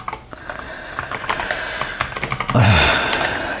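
Scattered keystrokes on a computer keyboard, a few sharp clicks then fainter taps. A short voiced hum comes from the person at the keyboard about three seconds in.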